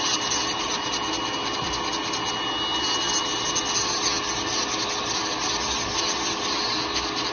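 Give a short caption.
Electric podiatry nail drill with a small rotary burr grinding down a thick, crusty toenail: a steady rasping grind.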